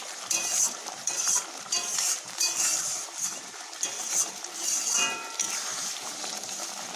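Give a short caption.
Metal spatula stirring and scraping thick, bubbling hog plum pickle in a metal wok over a steady sizzle.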